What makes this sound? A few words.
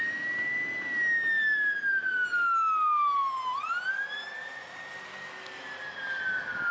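siren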